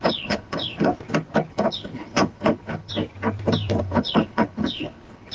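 Light, irregular metallic clicks and ticks from the aluminium gooseneck hitch parts being handled and adjusted by hand. A bird chirps throughout in short falling notes, about twice a second.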